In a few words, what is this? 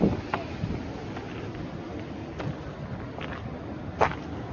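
footsteps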